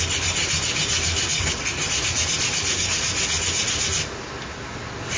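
Small brass wire brush scrubbing the brass head of an old shotgun shell, brass on brass, in quick back-and-forth strokes about five a second. The scrubbing stops for about a second some four seconds in, then starts again.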